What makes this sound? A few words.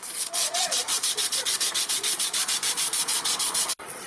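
sandpaper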